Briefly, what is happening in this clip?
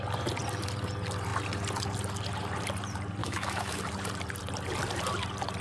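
Kayak being paddled: water trickling and dripping off the paddle blades, with scattered small splashes and clicks. A steady low hum runs underneath.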